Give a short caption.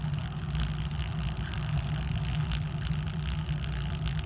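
Bicycle riding along a paved trail: a steady low rumble of wind on the handlebar-mounted microphone, with tyre noise on the asphalt.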